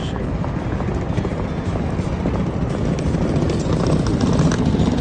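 Steady low rumble of wind buffeting a phone's microphone outdoors, with faint footsteps on a paved walkway.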